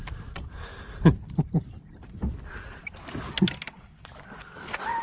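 Water lapping against a fishing boat's hull, with several sharp knocks of gear on the deck. The loudest knock comes about a second in, and a short wavering tone follows near the end.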